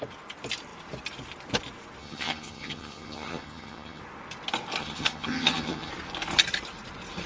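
Keys jangling among scattered small clicks, knocks and clothing rustle as a person gets into a car's driver seat and settles in.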